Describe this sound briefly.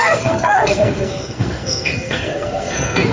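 Young puppy whimpering and crying.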